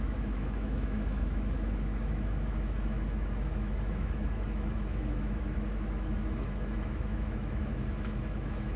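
Inside a Newag Impuls 2 (31WEba) electric multiple unit running along the line: a steady rumble of the train in motion, with faint steady tones above it.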